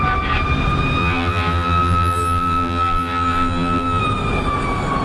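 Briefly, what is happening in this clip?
Fire engine siren wailing.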